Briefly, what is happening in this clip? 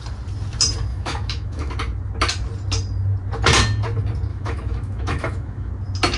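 Irregular metal knocks and clicks from a pickup's rear bumper and hitch receiver assembly, resting on a floor jack, as it is worked loose by hand.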